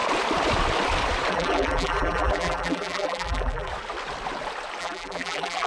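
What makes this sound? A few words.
stream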